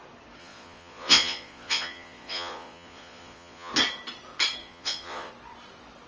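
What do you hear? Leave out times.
Metal plates of dumbbells clinking as they are lifted and lowered through repetitions.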